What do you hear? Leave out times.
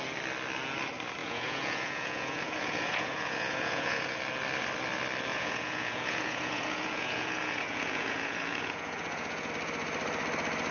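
Homemade machine-driven circular saw ripping a coconut-wood plank into boards, the blade and its drive running steadily under load.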